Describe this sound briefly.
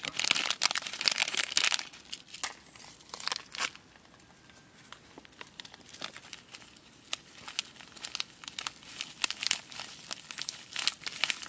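Plastic food packet crinkling as it is handled and its contents shaken out over a pan, in two spells of dense crackling.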